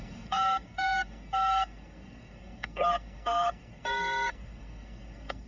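Touch-tone (DTMF) tones heard over a railway radio: seven beeps, four in quick succession, then two, then a longer one. They are a tone command keyed to a radio-activated crossing.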